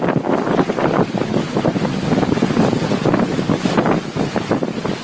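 Wind buffeting the microphone in uneven gusts, over choppy sea water splashing around a moving boat.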